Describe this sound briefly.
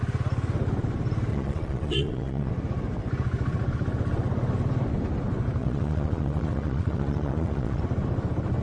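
Motorcycle engine running steadily at low speed.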